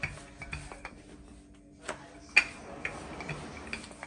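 Wooden rolling pin rolling roti dough out on a wooden board, with scattered light knocks and clicks; one sharper knock about two and a half seconds in.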